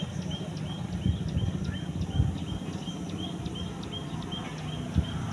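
A bird repeating one short high chirp at an even pace, about two and a half times a second, over a low rumble with a few soft thumps.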